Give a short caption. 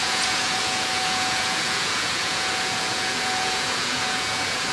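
Steady background noise: an even hiss with a constant mid-pitched tone running under it, and a few faint, short, high chirps.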